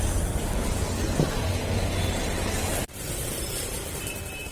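A bus engine running close by amid street traffic noise, with a steady low rumble. The sound cuts out for an instant about three seconds in, then carries on quieter and begins to fade.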